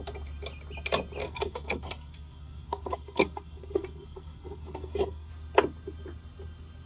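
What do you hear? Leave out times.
Ratchet wrench clicking in short irregular runs with light metal clinks, as fittings on a Yamaha 115 hp outboard's power trim and tilt unit are worked by hand.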